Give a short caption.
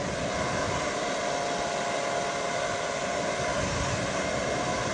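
Handheld hair dryer running steadily, a continuous rush of air with a motor whine, its sound shifting a little a couple of times as the strength and heat settings are changed.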